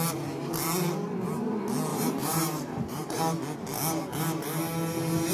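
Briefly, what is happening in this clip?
Several 1/5-scale RC Baja race cars with small gas two-stroke engines racing, their engines revving up and down over one another in quick, repeated throttle bursts.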